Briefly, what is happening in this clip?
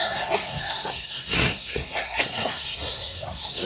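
Backyard chickens clucking, with many high, short peeps from chicks repeating throughout.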